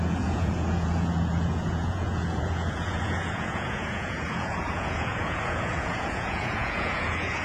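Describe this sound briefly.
Steady rushing road-traffic noise picked up on a phone microphone.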